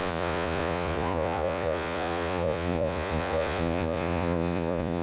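Passenger train hauled by an electric locomotive approaching: a steady rumble that grows louder near the end. Through the middle there is a run of short, pitched squeaks, a few each second.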